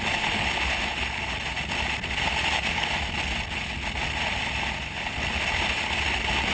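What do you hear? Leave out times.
Motorcycle cruising at highway speed: steady engine and road noise under heavy wind rush on the microphone.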